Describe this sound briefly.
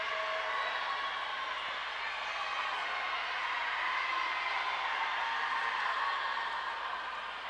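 Crowd at an indoor swimming pool cheering and shouting: a steady din of many voices with some held yells rising out of it.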